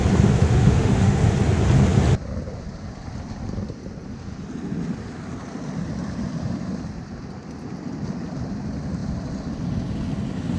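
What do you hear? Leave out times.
Rushing, muddy rainwater: a runoff torrent and a small waterfall spilling over a rock ledge make a steady rushing noise.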